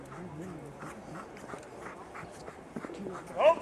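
Footsteps crunching over snow under a low murmur of voices. Near the end comes one short, loud, high cry that rises and falls.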